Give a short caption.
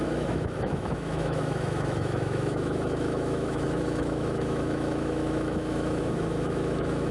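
Motorcycle engine running under way, its pitch rising and falling with the throttle, with a few sharp knocks along the ride.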